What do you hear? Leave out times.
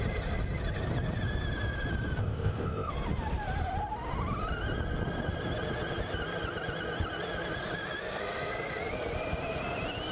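Traxxas Summit RC truck's electric motor and geared drivetrain whining as it drives over sand, heard from a camera mounted on the truck.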